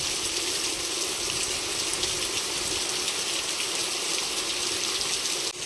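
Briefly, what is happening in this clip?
Heavy rain pouring down onto corrugated sheet roofs.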